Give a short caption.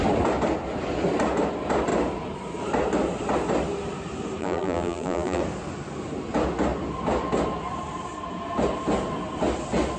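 Osaka Metro 400 series six-car subway train running into a station.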